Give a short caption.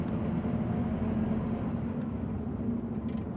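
Scania K230UB city bus's Scania DC9 diesel engine running, heard from inside the bus as a steady low drone.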